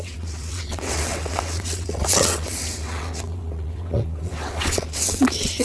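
A dog moving about close to the phone, with light scuffs and small knocks, one sharp knock about two seconds in, over a steady low rumble.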